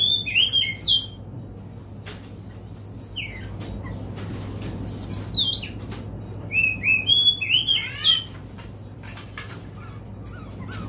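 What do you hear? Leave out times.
Oriental magpie-robin singing.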